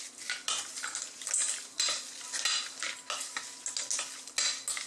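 Shredded mango and carrot salad being tossed in a stainless steel mixing bowl: a wet rustling of the dressed shreds, broken by frequent, irregular sharp clicks and knocks.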